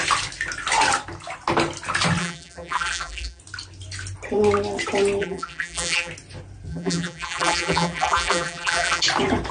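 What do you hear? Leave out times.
Water splashing and sloshing in a plastic washbasin as hands wash a baby monkey, with irregular splashes and drips.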